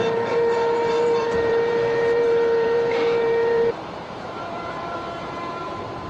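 A vehicle horn sounds in one long, steady, held blast that cuts off abruptly about three and a half seconds in. After that comes quieter street noise with a fainter steady tone.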